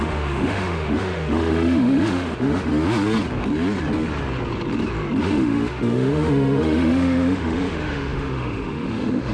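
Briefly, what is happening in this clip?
Yamaha YZ250 two-stroke dirt bike engine heard from on the bike as it is ridden hard.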